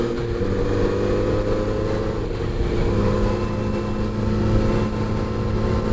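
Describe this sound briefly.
Kawasaki inline-four motorcycle engine under way, accelerating and shifting up several times: the pitch climbs with each pull and drops back at each gear change.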